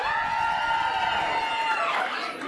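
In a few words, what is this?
voice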